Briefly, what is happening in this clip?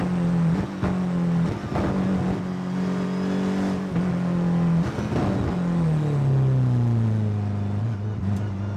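The 1300 hp BMW Motorsport P63 twin-turbo V8 of the Bergsteiger E36 M3 hill-climb car at race pace, heard from a roof-mounted camera. Its pitch climbs and drops again and again with throttle and gear changes.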